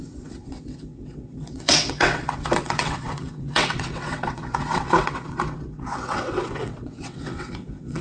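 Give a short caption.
Stiff clear plastic clamshell blister pack being pried open and handled.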